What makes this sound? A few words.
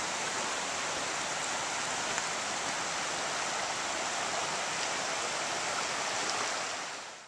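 creek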